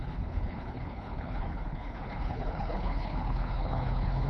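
Double-decker intercity coach's diesel engine running as the coach drives past and turns away. A second coach's engine grows louder from about three seconds in, with a steady low hum, as it approaches.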